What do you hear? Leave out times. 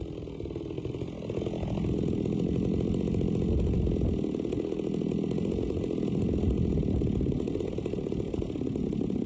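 Two-stroke chainsaw left idling steadily close by while nobody cuts with it.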